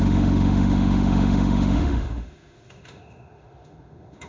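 Porsche Boxster's flat-six engine idling steadily through its centre exhaust, then switched off about one and a half seconds in and running down to a stop. A few faint clicks follow.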